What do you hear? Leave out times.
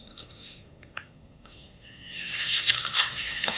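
A sheet of 15 cm origami paper rustling and crinkling as it is folded and creased by hand.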